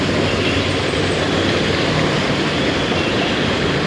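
Steady, even outdoor background rumble with a faint low hum and no distinct events.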